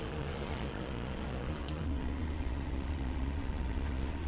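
Excavator's diesel engine running steadily, stepping up to a louder, higher pitch about two seconds in.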